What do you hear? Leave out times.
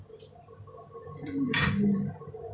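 Metal kitchen utensils handled against a pan and plate on the stove.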